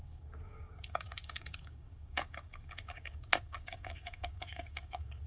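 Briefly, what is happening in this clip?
A hen pecking egg yolk from a dish.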